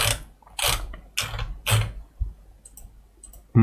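Computer keyboard keys pressed one at a time: four sharp clicks about half a second apart, then a fainter one.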